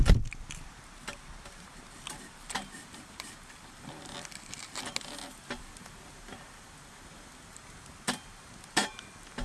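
A couple of heavy knocks as the wooden pothanger is handled at the start, then a wood campfire crackling with scattered pops, two sharp ones close together near the end.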